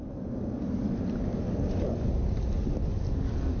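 Ducati Monster S2R 1000's air-cooled L-twin engine running at low speed, a dense low rumble mixed with wind on the microphone, growing slightly louder after a brief dip at the start.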